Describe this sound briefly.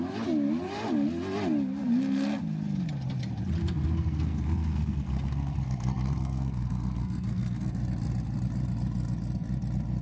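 Off-road vehicle engine driving hard, its revs rising and falling, with a couple of abrupt cuts in the sound.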